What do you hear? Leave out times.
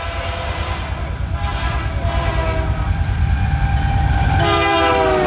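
Locomotive air horn sounding a chord of several notes as a train approaches: one long blast.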